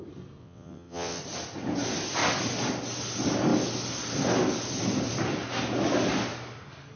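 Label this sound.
paint sprayer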